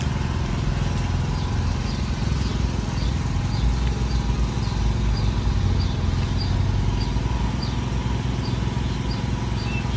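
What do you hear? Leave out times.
Rural outdoor ambience: a steady low rumble.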